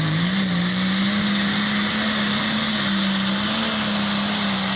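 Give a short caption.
Turbocharged diesel engine of a Limited Pro Stock pulling tractor running flat out under heavy load as it drags the weight sled, its pitch wavering slightly.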